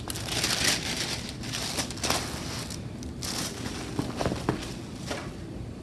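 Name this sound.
plastic film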